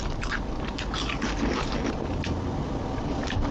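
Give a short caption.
Close-miked crunching of potato chips being bitten and chewed: runs of crisp crackles that come in clusters, with short lulls between mouthfuls.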